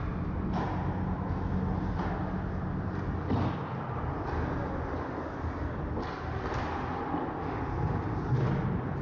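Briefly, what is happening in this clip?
Ice hockey play on an indoor rink: skates scraping and carving the ice and sticks clacking, over a steady low hum.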